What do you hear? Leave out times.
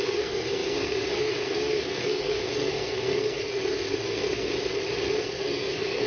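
Ford Cosworth V8 racing engine of a Lola LC88 Formula One car idling steadily, heard close up at the open engine bay, with an even, unchanging note and no revving.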